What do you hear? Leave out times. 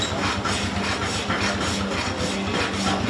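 Farrier's hoof rasp scraping across a draft horse's hoof in quick repeated strokes, trimming and levelling the hoof for shoeing. A steady low hum runs underneath.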